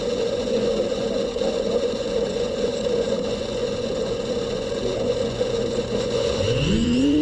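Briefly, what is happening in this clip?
FPV quadcopter's brushless motors and propellers spinning at a steady idle on the ground.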